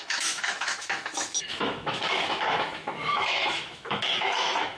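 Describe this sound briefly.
Steel parts of a scissor car lift clanking and clinking irregularly as they are handled and fitted, with the lift arms going onto the frame.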